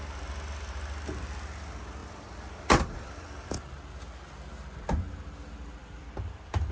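Steady low hum of a running laundry appliance, with a handful of sharp knocks and bumps from laundry and a plastic basket being handled, the loudest about two and a half seconds in.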